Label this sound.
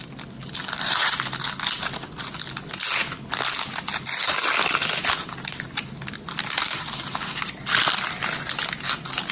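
card pack wrapper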